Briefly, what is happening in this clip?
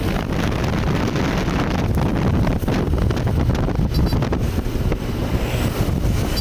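Wind buffeting the microphone in a moving vehicle, a steady low rumbling rush.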